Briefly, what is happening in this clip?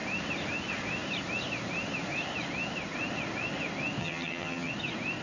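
Distant 3TE10M diesel locomotive rumbling low under load.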